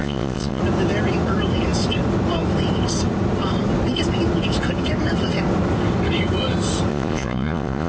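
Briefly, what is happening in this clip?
Steady road and tyre noise inside the cabin of a 2011 VW Tiguan SEL at highway speed, the low-profile 50-series tyres on 18-inch wheels humming on the concrete interstate. Muffled talk runs underneath.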